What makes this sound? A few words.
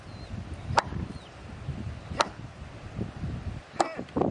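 wood striking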